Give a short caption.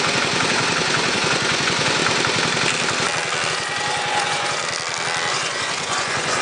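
Homemade table saw's circular blade ripping a long wooden plank lengthwise, with the saw's motor running throughout. The cutting noise shifts in tone a few times as the board is pushed through.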